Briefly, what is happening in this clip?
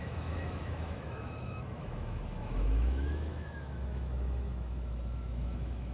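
Caterpillar 140M motor grader's diesel engine running with a steady low rumble that swells and eases a few times.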